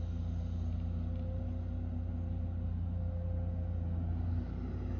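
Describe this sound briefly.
Heavy construction machine's diesel engine running steadily with a low drone.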